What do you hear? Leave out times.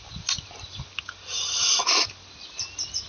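Birds chirping in repeated series of short, quick chirps, over close-up sounds of a man chewing food. A few sharp clicks of a metal spoon against a dish come in between.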